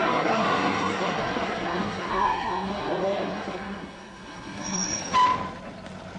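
Car driving in and slowing down, its engine and tyre noise dying away, with a short, high squeal about four and a half seconds in.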